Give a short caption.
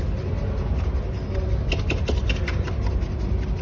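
Cotton polishing cloth wrapped round the fingers rubbing wax polish over a leather dress shoe in quick short strokes, a faint scratchy swish, over a steady low hum.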